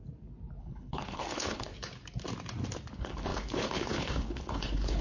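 Crinkly plastic snack packet being pulled open by hand, with a dense run of crackling that starts about a second in.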